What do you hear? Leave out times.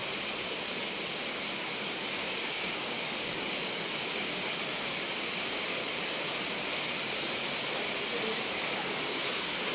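Heavy rain falling steadily.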